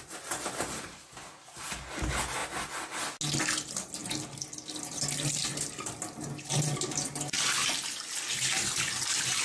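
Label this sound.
sink scrubbing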